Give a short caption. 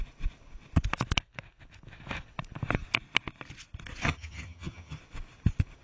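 Icelandic horse tolting, heard through a chest-mounted action camera.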